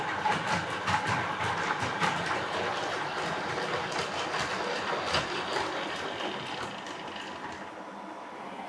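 Vintage Tri-ang 00-gauge model trains running on the track: a faint steady motor whine with irregular clicking of wheels on the rails, fading over the last couple of seconds. A single sharp click, the loudest sound, comes just before the end.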